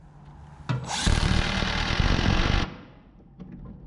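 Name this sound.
impact driver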